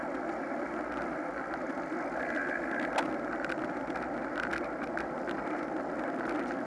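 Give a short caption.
Steady rolling noise of a road bicycle riding in a group, picked up by a camera mounted on the bike: wind on the microphone and tyre and road rumble.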